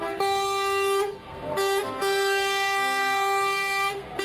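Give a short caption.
Truck air horns blasting.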